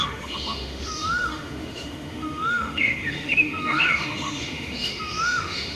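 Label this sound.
rooster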